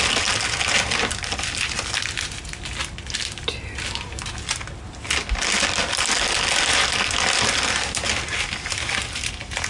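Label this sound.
plastic bag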